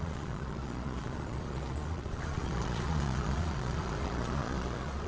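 Steady low engine rumble from motor vehicles close by, with a background hum of activity.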